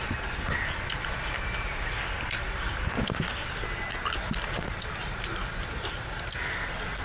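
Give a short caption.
Someone chewing fried bitter gourd.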